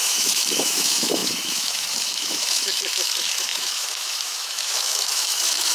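Garden-hose foam gun spraying a thin, watery soap solution onto a car's body panels: a steady hiss of spray spattering on the paint. The ceramic wash-and-wax mix is producing little foam.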